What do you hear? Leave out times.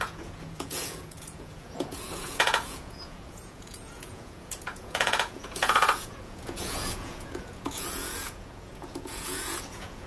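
Short bursts from a cordless power driver with some tool clatter, undoing the rocker arm bolts on an LS3 V8 cylinder head.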